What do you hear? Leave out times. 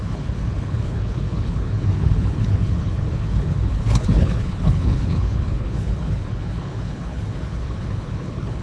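Steady low rumble of a car's engine and tyres heard from inside the cabin while driving along a road.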